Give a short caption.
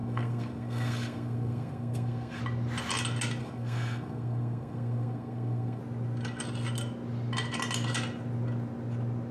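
Cast-iron cylinder head of a Ford 351M V8 being lowered onto the engine block.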